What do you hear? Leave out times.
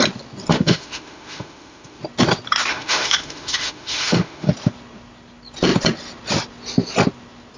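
Small metal clicks and clinks of the steel parts of an antique wrench being handled and taken apart.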